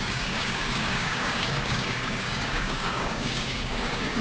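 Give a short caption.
Handheld shower sprayer running steadily, water spraying onto a dog's long wet coat and splashing into the bathtub as the soap is rinsed off.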